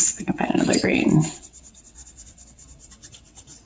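Colored pencils clicking and scratching as a pencil is handled and drawn across paper during the first second and a half, then only faint light ticks.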